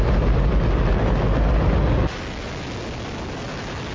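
Hydrogen-oxygen rocket engine test firing: an extremely loud, continuous, deep rumbling noise. About two seconds in it cuts abruptly to a quieter, thinner, hissier rush of the same firing with much less bass.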